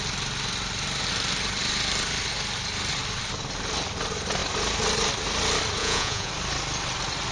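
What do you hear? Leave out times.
Quad (ATV) engine running steadily while riding along a dirt track, with a few brief knocks mixed in.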